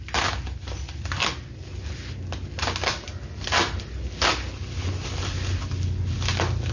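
Black plastic parcel wrapping and tape being slit with a utility knife and pulled apart, crinkling and ripping in about a dozen irregular crackles, with a low hum underneath.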